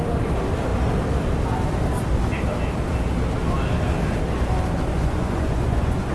Ascolto il tuo cuore, città. I listen to your heart, city. Several chapters **SCROLL DOWN FOR ALL RECORDINGS** - Three ambiances in the time of COVID19 Soundscape
"Three ambiances in the time of COVID19" Soundscape
Chapter XXVIII of Ascolto il tuo cuore, città. I listen to your heart, city
Monday March 30 2020. Fixed position on an internal terrace at San Salvario district Turin, twenty days after emergency disposition due to the epidemic of COVID19.
Three recording realized at 2:00 p.m., 5:00 p.m. and 8:00 p.m. each one of 4’33”, in the frame of the project Ambiance Confinement, CRESSON-Grenoble research activity.
The three audio samplings are assembled here in a single audio file in chronological sequence, separated by 5'' of silence. Total duration: 13’50”